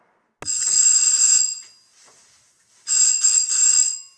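Electric doorbell ringing twice, each ring about a second long with a rapid metallic rattle, followed by a short click near the end.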